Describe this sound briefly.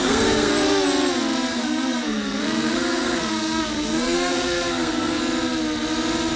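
FPV racing quadcopter's electric motors and propellers whining, heard from on board. The pitch rises and falls constantly with the throttle.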